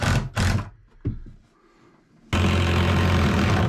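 Ryobi cordless drill driving a screw into wood to fasten a brass drop-ear fitting. Two short bursts come near the start, then a steady run of about a second and a half in the second half that stops suddenly.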